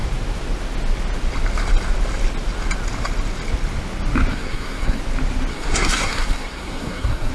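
Hooked largemouth bass thrashing at the surface beside a kayak as it is landed by hand, with one short loud splash about six seconds in. Small knocks from the kayak and gear sit over a steady low rumble.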